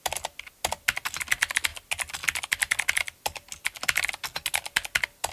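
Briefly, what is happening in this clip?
Fast, steady typing on a Dolch PAC 60 keyboard fitted with vintage Cherry MX Blue clicky switches: a dense run of sharp key clicks with a few brief pauses between bursts.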